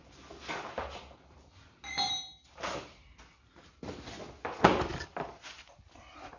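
Clattering and knocking of objects being handled and set down on a concrete garage floor, with a short ringing metallic clink about one and a half seconds in and the loudest knock about four and a half seconds in.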